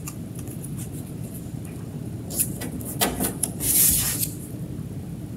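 Cut-paper bows being handled and pressed down onto a paper kite string on a tabletop: faint scattered clicks, then a short run of crinkles and a paper rustle about two to four seconds in.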